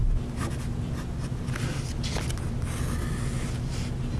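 Graphite of a mechanical pencil scratching on paper while sketching: faint, short strokes, about half a dozen with short pauses between, one longer stroke midway.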